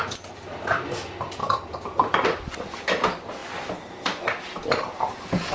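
Small dog growling and grunting in play while chewing a stick; it sounds vicious but is play. Irregular clicks and clinks come through throughout.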